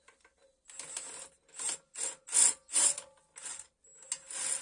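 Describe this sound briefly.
Cordless impact wrench hammering the threaded rods of a pair of coil spring compressors tight in a series of short bursts with brief pauses between, compressing the coil spring on a MacPherson strut.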